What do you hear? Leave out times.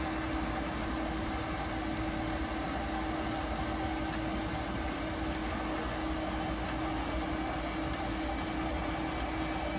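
Heavy machinery running steadily at a constant speed: a continuous drone with a steady hum over it.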